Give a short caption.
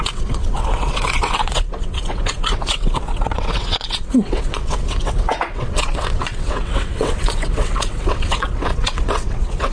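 Close-miked chewing and biting of braised beef bone marrow and chewy tendon. It is a dense, continuous stream of mouth clicks and smacks, with sucking from the bone.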